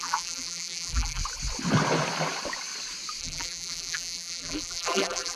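Water splashing in a couple of bursts, about half a second in and again near the end, as a hooked carp thrashes at the surface and the angler wades. Crickets chirr steadily underneath.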